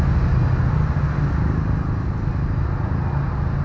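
A steady low engine rumble, a motor vehicle engine running in the background.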